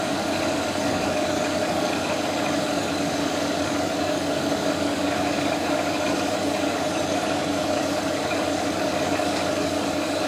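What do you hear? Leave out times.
Steady hum of a car idling, heard from inside its cabin, with a few constant tones running through it.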